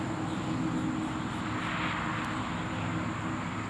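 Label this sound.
engine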